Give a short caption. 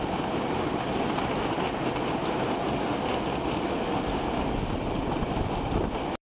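DJ class diesel-electric locomotive hauling a passenger train past, a steady rumble of engine and running gear.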